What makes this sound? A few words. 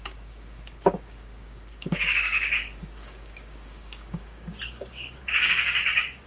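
knife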